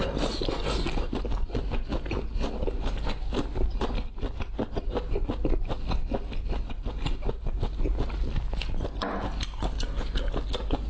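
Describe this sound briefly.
Close-miked eating of large river snails in chilli sauce: wet sucking as the snail meat is pulled off a toothpick, chewing and a dense run of sticky mouth clicks, with louder bursts several times. A steady low hum runs underneath.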